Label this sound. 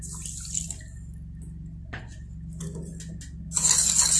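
spoon stirring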